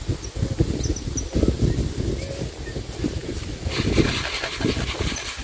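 Wind rumbling on the microphone, with footsteps on dry grass. From about three and a half seconds in, a hiss of cracked corn being poured from a plastic jar onto bare soil.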